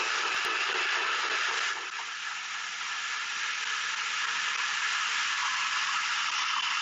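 NutriBullet Pro 900-watt personal blender running, blending kale, pineapple and coconut water. About one and a half seconds in it gets quieter and its lower part falls away as the kale and pineapple are broken down into a smooth liquid, then it slowly grows louder again.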